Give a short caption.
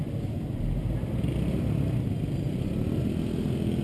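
Small motorbike and scooter engines running at low speed in a slow-moving queue, the nearest one close to the microphone and steady.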